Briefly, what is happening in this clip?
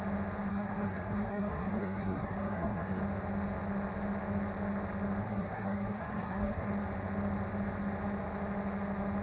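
Drone motors and propellers running with a steady, loud buzz as it hovers, picked up by the camera mounted on the drone itself.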